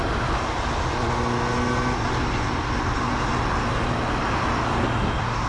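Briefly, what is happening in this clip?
Kawasaki Ninja ZX-6R's inline-four engine under way, its note climbing slowly in three long stretches with breaks between them, over steady wind rush.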